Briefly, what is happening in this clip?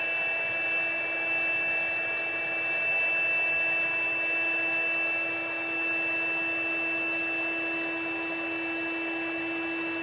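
Ryobi cordless high-volume, low-pressure inflator starting up and running steadily in deflate mode, a constant motor whine sucking the air out of an inflatable kayak.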